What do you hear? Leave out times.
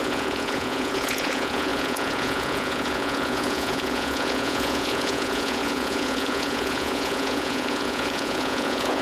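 Steady mechanical whir of a bicycle being ridden on asphalt, with a few sharp clicks and knocks scattered through it.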